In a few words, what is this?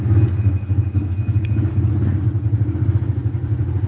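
engine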